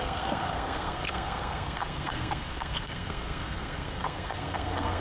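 Scale-model Ellwe twin-cylinder two-stroke marine diesel engine running: a steady low hum under light, irregular metallic clicking.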